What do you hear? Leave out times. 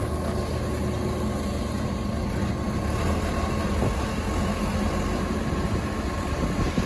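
2004 JCB 3CX backhoe loader's four-cylinder diesel engine running steadily while the machine moves about and lifts its front loader bucket.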